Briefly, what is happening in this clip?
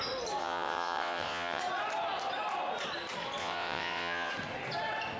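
Basketball dribbled on a hardwood gym floor, with many bounces, under the steady chatter of spectators, all echoing in a large gymnasium.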